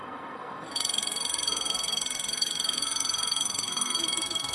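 The level crossing's two warning bells start ringing about a second in, a loud, rapid, high-pitched ringing that holds steady: the start of the crossing's warning for an approaching train, with the barriers still up.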